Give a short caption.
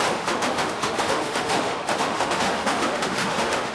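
A traca, a long string of firecrackers, going off in a rapid, unbroken rattle of loud bangs as a falla monument is set alight.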